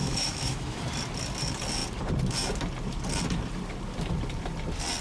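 A boat's engine rumbles low under wind on the microphone. Short whirring bursts come from a heavy offshore fishing reel, several times, as line is worked against a hooked fish. There is a louder slosh of water about two and a half seconds in.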